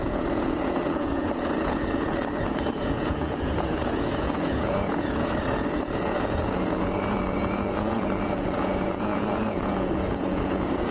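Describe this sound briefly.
KTM motocross bike engine running under load at close range, its pitch stepping up and down with throttle and gear changes as it is ridden.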